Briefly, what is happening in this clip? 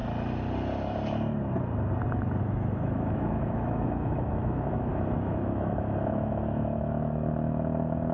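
Royal Enfield Scram 411's air-cooled single-cylinder engine accelerating.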